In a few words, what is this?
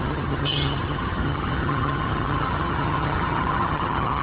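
car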